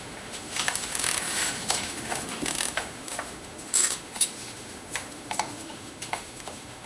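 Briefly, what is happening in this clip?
Small ratchet clicking in short runs as the 8 mm coil-pack hold-down bolts are loosened, with scattered sharper metal clicks.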